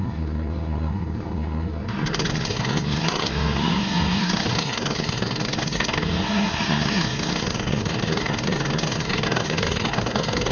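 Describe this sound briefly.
A portable generator runs steadily.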